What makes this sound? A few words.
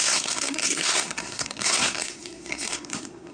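card pack wrapper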